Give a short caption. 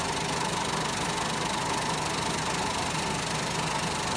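Puffed cereal snack production line machinery running with a steady, unchanging mechanical noise and hum.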